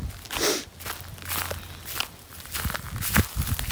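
Footsteps on ground covered in dry hay mulch: a few irregular, soft steps with rustling.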